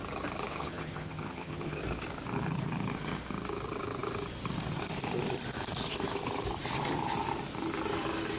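A tortoiseshell cat purring steadily, close to the microphone, while a thin stream of tap water trickles into the sink. A short bump sounds near the end.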